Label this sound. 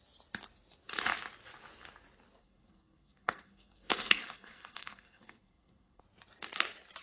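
gym chalk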